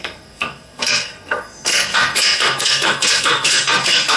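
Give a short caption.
Repeated hammer blows on metal, knocking a V-belt pulley off an electric motor's shaft.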